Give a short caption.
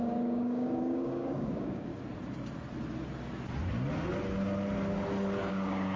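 Supercar engines accelerating through the gears in a run of short clips, each a loud engine note that climbs in pitch.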